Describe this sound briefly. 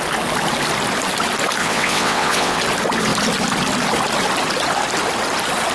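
Steady rush of running water, like a small stream.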